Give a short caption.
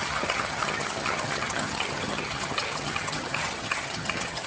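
Audience applauding after the performance, with many separate hand claps.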